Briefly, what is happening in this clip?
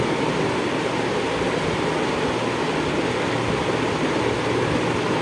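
Minced mutton frying in hot oil in a steel kadai: a steady sizzle.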